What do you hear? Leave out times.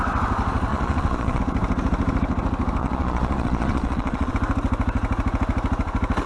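Suzuki DR650's single-cylinder engine running steadily at low revs.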